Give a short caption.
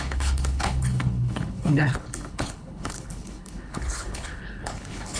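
A packet of paintbrushes being handled and opened, a run of small irregular clicks and rustles from the card-and-plastic packaging as the brushes are pulled out.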